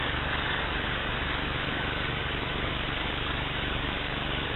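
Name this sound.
river rapids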